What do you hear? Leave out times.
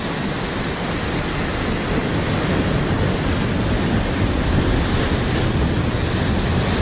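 Sea surf breaking and washing over rocks.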